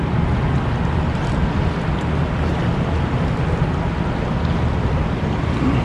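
Steady rush of fast, turbulent river water in the tailwater below a dam.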